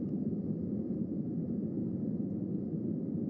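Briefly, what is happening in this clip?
Steady low rumble inside the cabin of an Airbus A320 as it taxis, with engine and rolling noise holding an even level and not yet building toward takeoff power.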